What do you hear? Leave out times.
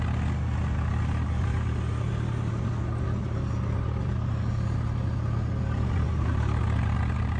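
Steady engine idle like a tractor's diesel, low and even, with no revving. It does not change when the picture cuts or the toys move, so it is an added engine sound, not the toys' small electric motors.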